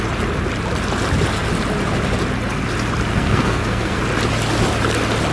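Airbus A321 jet engines running at low power as the airliner taxis along the runway: a steady rumble with a constant low hum.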